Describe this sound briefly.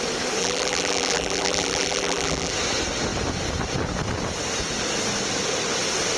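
A train passing close by at speed.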